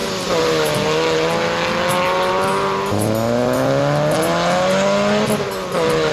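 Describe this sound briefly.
Pickup truck engine accelerating hard through the gears.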